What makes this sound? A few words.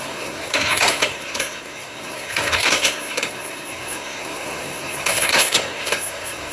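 slide projector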